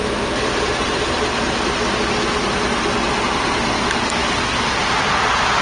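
2008 Chevrolet Tahoe LTZ's V8 idling steadily, heard from beside its muffler and exhaust tip.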